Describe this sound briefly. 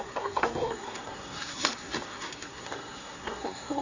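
Scattered light rustles, taps and clicks of hands working a rubber drive belt around the metal mower deck and its pulleys.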